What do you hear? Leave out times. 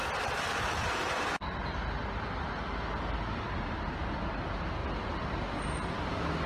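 Articulated city buses driving past close by: engine running and tyres rolling, swelling as each bus passes.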